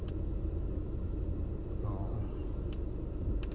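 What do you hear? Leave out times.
Low, steady rumble inside a car's cabin while the car stands still, its engine idling, with a few faint clicks.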